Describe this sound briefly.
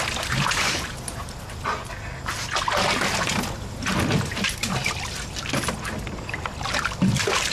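Dog pawing and splashing in the water of a plastic kiddie pool: irregular splashes and sloshing.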